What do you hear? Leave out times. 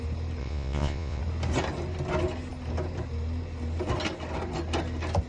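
CASE 851EX backhoe loader's diesel engine running steadily while the backhoe arm digs, with repeated sharp knocks and clanks from the bucket and arm.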